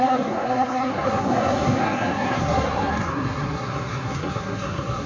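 Heavy rescue fire truck's air horn held in a long, chord-like blast through the first half, then a siren tone rising slowly in the second half, heard from a distance over low city rumble.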